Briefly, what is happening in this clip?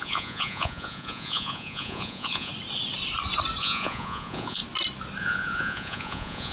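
A person eating close to the microphone: wet chewing and lip-smacking with scattered small crackles.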